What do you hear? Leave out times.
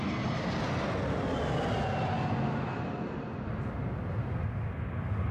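Jet airliners on low final approach passing close overhead one after another: steady jet engine noise with a whine that falls in pitch as each one goes by, several times over.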